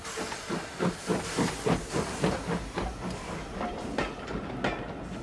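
LB&SCR 'Terrier' 0-6-0 tank locomotive working past at low speed, its exhaust beating about three times a second over a steady hiss of steam. The beats thin out after about three seconds.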